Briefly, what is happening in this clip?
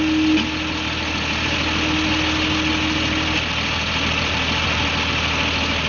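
Heavy military trucks' diesel engines running and revving, the pitch shifting up and down.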